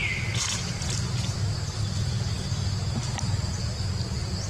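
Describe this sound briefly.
Outdoor forest ambience: a steady low wind rumble on the microphone and a steady high-pitched drone.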